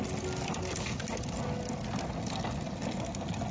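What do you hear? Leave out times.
Hard plastic wheels of a Little Tikes Cozy Coupe ride-on toy car rolling over a concrete sidewalk as it is pushed: a continuous rattling rumble with frequent small clicks.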